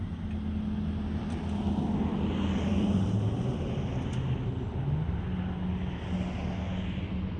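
Freight train of double-stack container cars rolling past: a steady rumble of steel wheels on the rail, with a low hum that shifts in pitch a few times.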